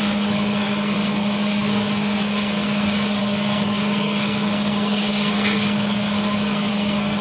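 Steady low background hum with one constant tone and a faint hiss, unchanging throughout.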